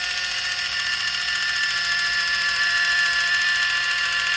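Kitchen Mama battery-powered electric can opener running steadily, a high motor whine, as it drives itself around the rim of a can, cutting the lid open.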